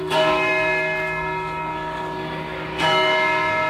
Schiltach, Deutschland - Schiltach, church, evening bells
At the evangelic church of the town in the evening. First the distant sound of the catholic church then the 20:00 evening bells of this church.
soundmap d - social ambiences and topographic feld recordings
Schiltach, Germany, 20 May, 20:00